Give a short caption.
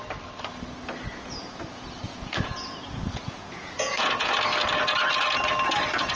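Small footsteps on a playground's metal-slat bridge, the plates clanking and rattling in two spells with a faint metallic ring.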